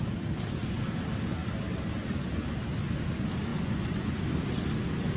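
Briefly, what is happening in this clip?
Steady low rumbling background noise with a few faint, short high chirps scattered through it.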